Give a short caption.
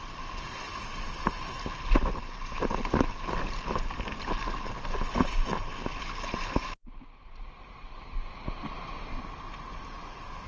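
Wind and water noise on a small fishing boat, with a steady hum underneath and scattered knocks.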